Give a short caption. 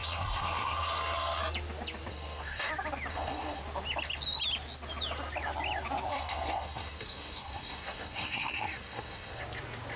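Black Copper Marans chickens, a rooster and hens, clucking and calling continuously, with short high-pitched chirps scattered among the clucks.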